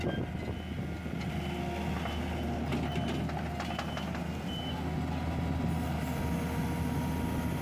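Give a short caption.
The Kubota V3800 four-cylinder turbo diesel in a Takeuchi TL250 tracked skid steer, running steadily.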